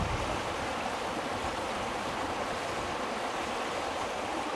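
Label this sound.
flowing water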